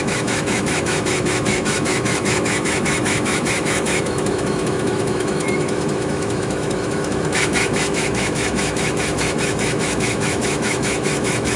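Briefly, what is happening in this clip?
CO2 laser engraving machine raster-engraving a rubber stamp sheet: the laser head shuttles rapidly back and forth on its gantry in a fast, even rhythm over a steady machine hum.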